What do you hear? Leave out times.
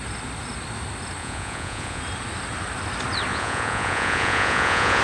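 Conrail GE diesel locomotives approaching with a train of empty coal cars, engines and wheels running.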